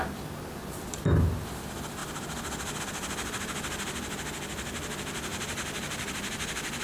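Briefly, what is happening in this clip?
Stainless mesh flour sieve being shaken and tapped over a glass mixing bowl: a faint steady rustle of flour sifting through the mesh, broken by about nine sharp, irregular taps of the sieve.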